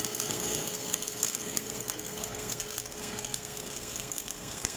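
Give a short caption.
Stick (shielded metal arc) welding on a steel pipe elbow: the electrode's arc crackles and sizzles steadily.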